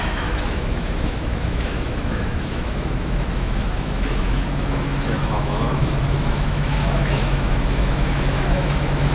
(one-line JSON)
{"title": "Gongkou St., Banqiao Dist. - Walking in a small alley", "date": "2012-06-17 07:33:00", "description": "Walking in a small alley\nBinaural recordings\nZoom H4n + Soundman OKM II", "latitude": "25.01", "longitude": "121.46", "altitude": "18", "timezone": "Asia/Taipei"}